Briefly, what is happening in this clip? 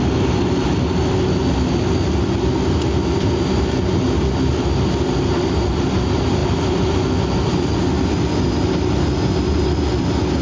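Cabin drone of a De Havilland Canada Dash 8 Q400's turboprop engines and six-bladed propellers running at low power as the airliner taxis, heard from a seat beside the propeller. A steady low hum with several pitched tones.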